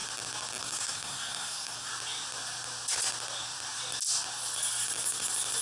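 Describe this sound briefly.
Crinkling and rustling of wrapping handled at a kitchen counter, in short bursts of quick crackles.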